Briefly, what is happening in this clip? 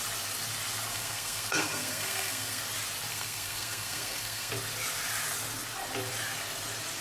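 Tilapia pieces in mustard-paste gravy sizzling steadily in a pan.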